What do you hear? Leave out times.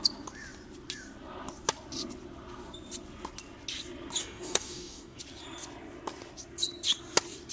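Tennis rally on a hard court.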